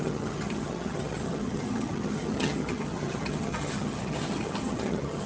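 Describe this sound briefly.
Cloth rustling with many small irregular crackles and clicks as a button-front shirt is worked onto a mannequin's arm and shoulders against a bedsheet, over a steady low hum.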